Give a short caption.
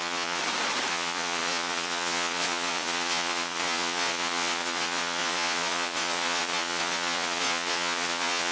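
Heavy rain falling in a steady, unbroken downpour onto wet concrete and surrounding plants.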